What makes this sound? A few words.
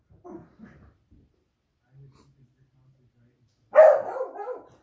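dog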